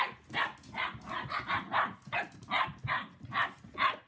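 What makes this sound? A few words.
dog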